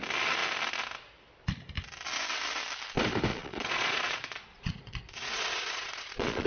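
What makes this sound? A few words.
firework cake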